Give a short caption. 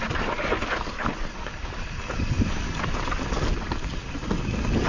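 Mountain bike descending a rough dirt and rock trail: tyres running over dirt and stones, the bike clicking and rattling over the bumps, with wind on the microphone.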